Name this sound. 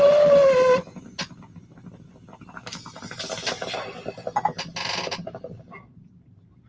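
bong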